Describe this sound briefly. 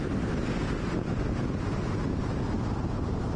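Heavy wind noise buffeting the car-mounted camera microphone at highway speed, loud and steady. The car's engine note rises and falls faintly beneath it.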